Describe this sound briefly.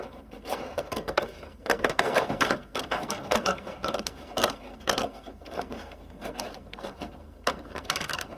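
Utility knife blade cutting through a thin plastic milk bottle, with irregular crackles, clicks and scrapes as the plastic is sawn and flexed by hand.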